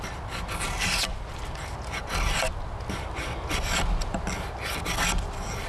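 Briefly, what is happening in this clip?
A wooden peg being driven into a cedar pole with a hatchet.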